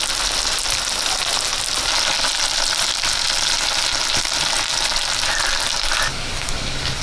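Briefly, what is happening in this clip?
Marinated anchovies sizzling as they deep-fry in hot oil in a kadai, with a wooden spatula stirring them.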